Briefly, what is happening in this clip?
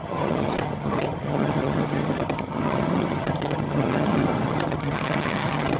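Aerial fireworks display.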